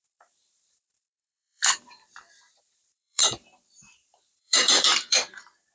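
Eating sounds: a metal fork clinking and scraping on a china plate of pasta, with mouth sounds of chewing. Short separate sounds with quiet between them, and a quick cluster of several about five seconds in.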